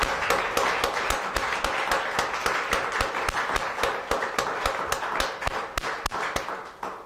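Audience applause, many hands clapping together with a few louder single claps standing out; it dies away near the end.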